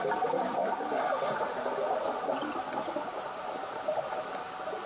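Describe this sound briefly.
Scuba regulator breathing underwater.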